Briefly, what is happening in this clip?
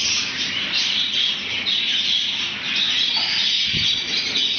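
A flock of lovebirds chattering and squawking continuously in an aviary.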